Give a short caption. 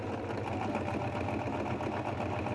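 Singer 1507 sewing machine running steadily, sewing a straight stitch with a fast, even needle rhythm; the machine is fairly quiet.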